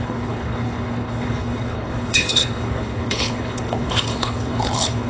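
A metal spoon clinking and scraping against the inside of an opened tin can of condensed cream of chicken soup as it is scooped out, with a sharp clink about two and a half seconds in and a few lighter ones after it.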